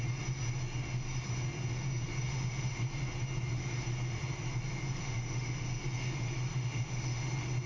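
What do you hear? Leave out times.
Jet aircraft engines running steadily on an aircraft carrier's flight deck during catapult launch operations: a loud, even noise with a high whine held throughout.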